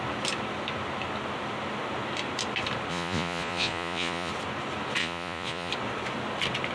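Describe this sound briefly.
Scattered small clicks and light rattles of a plastic model locomotive body shell being pulled off its metal chassis and handled, with loose window pieces rattling inside the shell.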